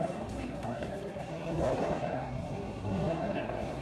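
Indistinct voices over steady background noise.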